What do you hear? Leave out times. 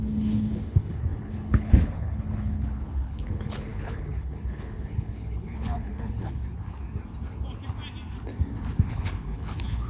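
Outdoor background: a steady low rumble with faint voices and a few light knocks and clicks from handling the boundary strap and its ground stake.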